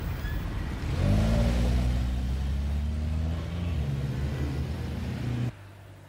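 A car engine pulling away from a standstill, starting about a second in with a short rise in its note and then running steadily at low revs; the sound cuts off suddenly near the end.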